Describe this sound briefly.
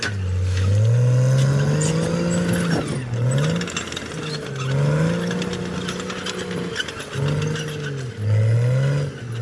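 CAT D6R XL bulldozer's diesel engine working under load. Its pitch repeatedly sags and climbs back as the blade digs in and lets off.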